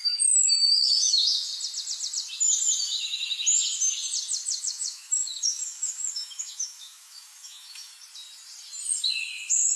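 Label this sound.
bird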